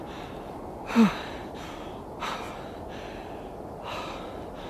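A man breathing hard: a short voiced gasp falling in pitch about a second in, then two quieter breaths.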